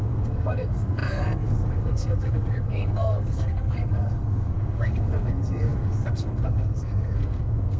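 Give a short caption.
Steady low drone of a van's engine and tyres heard from inside the cabin while driving, with scattered light clicks and rattles.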